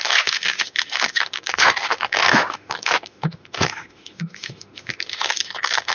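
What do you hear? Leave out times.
Foil trading-card pack wrappers crinkling and crackling as they are handled, in irregular bursts.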